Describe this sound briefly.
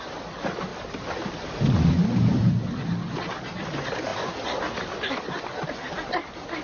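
Fast-flowing river water rushing.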